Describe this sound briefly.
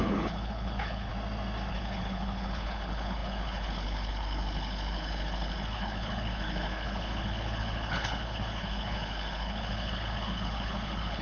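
Kubota tractor's diesel engine running steadily as the tractor drives about, its note shifting slightly a few times.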